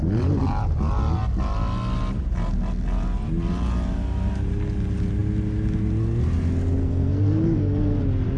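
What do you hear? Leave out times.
Off-road vehicle engine running under load, its pitch rising and falling with the throttle.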